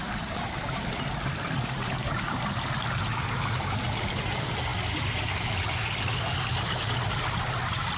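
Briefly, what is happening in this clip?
Steady trickle of running pool water, with a low steady hum beneath it.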